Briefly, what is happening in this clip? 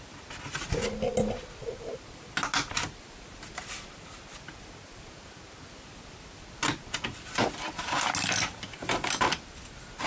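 Card stock being handled and folded: scattered sharp clicks and taps.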